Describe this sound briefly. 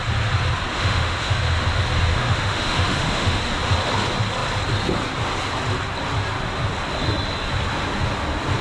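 Water rushing down an enclosed body waterslide tube as a rider slides through it: a loud, steady rush with a deep rumble underneath.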